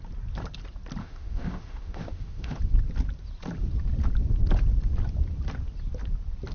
Laâssilat, Maroc - Bidons deau sur une charrette
Le son de l'eau qui va et vient dans un bidon. Cette eau était à l'arrière d'une charrette.
Son enregistré par Kais Ayman et Mohamed.
Sawt dyl lma kimchi w yji f bota dyl lma kbira. Had lbota kant fwahd l araba.
Sawt khdah Kais, Ayman w Mohamed
cercle de Bouskoura, Province Nouaceur إقليم النواصر, Casablanca-Settat ⵜⵉⴳⵎⵉ ⵜⵓⵎⵍⵉⵍⵜ-ⵙⵟⵟⴰⵜ الدار البيضاء-سطات, 7 March 2021, ~13:00